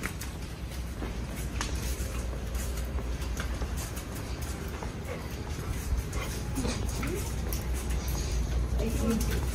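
A dog's nails and shoes clicking and patting lightly on a hard store floor as they walk, over a steady low hum. Faint voices come in near the end.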